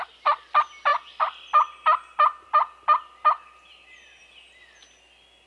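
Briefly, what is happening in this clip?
Wild turkey calling.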